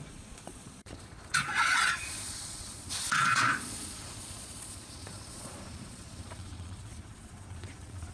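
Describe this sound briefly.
Soft handling sounds as pieces of pickled sour pork are lifted by hand out of a glazed ceramic crock into a bowl.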